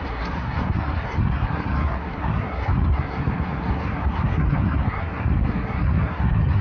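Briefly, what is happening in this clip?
Footsteps and low thuds of wind and handling on the microphone of a camera carried while walking on a sidewalk.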